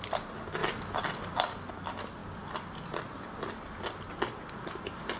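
Close-up mouth sounds of someone chewing khinkali, Georgian meat dumplings: irregular soft wet clicks and smacks, a few each second.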